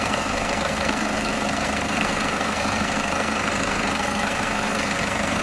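Toyota Hilux pickup's engine running steadily at low revs as the truck crawls slowly downhill, with a couple of small clicks at the very start.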